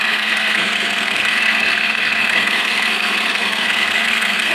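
Rebuilt Mahindra Duro 125 cc four-stroke scooter engine on a bench trial, powered from a battery bridged with a screwdriver, running loud and steady with a high whine.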